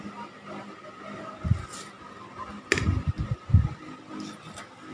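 A few soft low thumps and one sharp click about three seconds in, over a faint steady hum.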